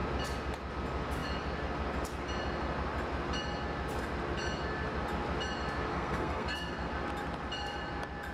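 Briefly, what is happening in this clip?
Passenger train passing close.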